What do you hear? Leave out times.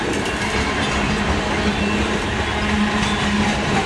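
Covered grain hopper cars of a freight train rolling past close by: a steady rumble of steel wheels on rail, with frequent clicks as the wheels cross rail joints and a steady low hum underneath.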